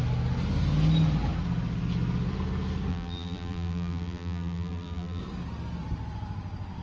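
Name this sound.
engine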